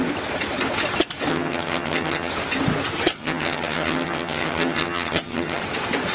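Water splashing and churning steadily into a galvanized stock tank, a loud even rush, broken by a brief sharp click about every two seconds.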